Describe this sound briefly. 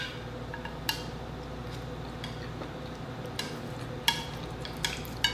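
Close-up eating of instant noodles with chopsticks: scattered short sharp clicks and wet mouth sounds from slurping and chewing, over a steady low hum.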